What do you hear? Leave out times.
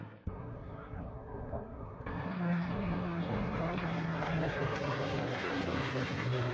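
Propeller aircraft engine drone with a strong low hum.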